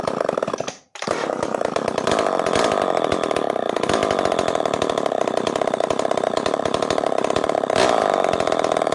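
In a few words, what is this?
chainsaw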